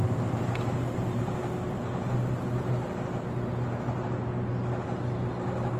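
Steady city street noise: a low, even rumble of traffic with a constant hum.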